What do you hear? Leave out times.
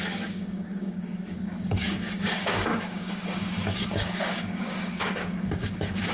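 Chef's knife slicing through a cooked venison tenderloin, the blade tapping and scraping on a plastic cutting board at each cut: scattered light knocks.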